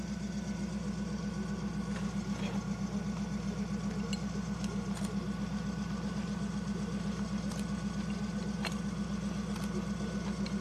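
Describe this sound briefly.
Off-road 4x4 vehicle engine idling steadily.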